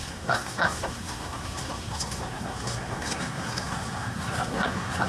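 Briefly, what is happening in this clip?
Chickens clucking.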